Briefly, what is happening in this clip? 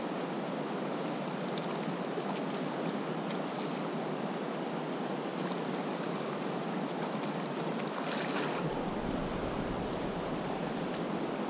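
Fast creek current rushing over a rocky riffle close to the microphone, a steady even roar of moving water.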